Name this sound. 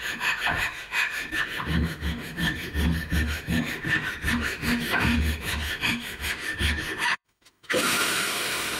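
hand file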